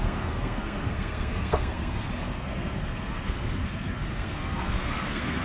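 Low rumble of passing road traffic, with a steady high-pitched whine above it and one faint click about one and a half seconds in.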